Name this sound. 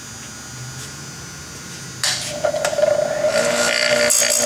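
grinder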